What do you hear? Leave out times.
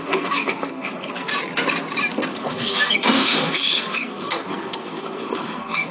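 Shopping cart rattling as it is pushed.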